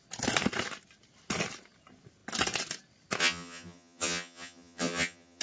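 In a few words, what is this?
chopping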